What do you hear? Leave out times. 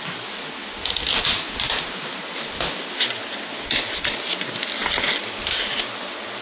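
Microwave oven stops running.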